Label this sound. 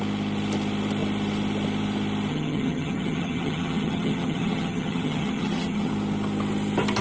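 tractor engine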